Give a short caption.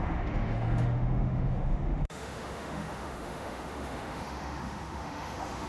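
Low, steady rumble of a car's engine and tyres heard from inside the cabin while driving.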